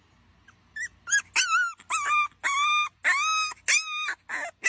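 Dog whining and yipping: a run of about ten short, high-pitched cries, each rising and then falling in pitch, starting about a second in.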